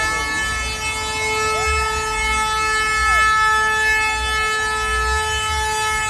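A vehicle horn held in one long, unbroken blast at a single steady pitch, with crowd voices shouting underneath.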